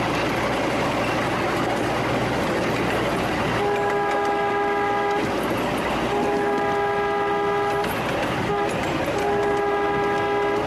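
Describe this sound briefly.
Small-scale live-steam train running, its passenger cars' wheels rumbling and clattering along the rails.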